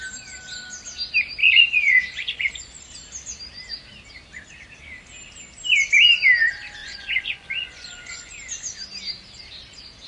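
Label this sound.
bird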